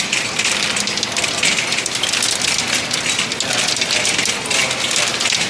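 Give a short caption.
Probability machine (Galton board) running: a steady rain-like clatter of many small balls clicking down through its pegs.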